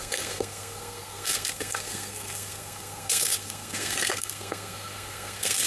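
Short, scattered rustles of aluminium foil and soft knocks as vegetables are dropped by hand into a foil-lined cauldron, with a few faint clicks between them.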